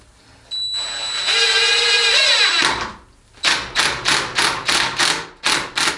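Cordless drill running into a small log clamped in a bench vise: a steady motor whine with a longer run whose pitch climbs near its end, then about eight short trigger bursts, roughly three a second, which are the loudest part.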